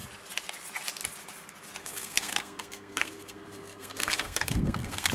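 A sheet of paper rustling and crackling as it is handled and put aside, in irregular small crinkles. There are a couple of soft, muffled handling thuds, one just after the start and one around four and a half seconds in.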